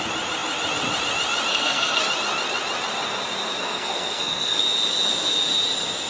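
ScotRail Class 380 Siemens Desiro electric multiple unit, two coupled units, running past close by with steady wheel-on-rail noise. A high steady whine grows louder about three seconds in, then eases near the end.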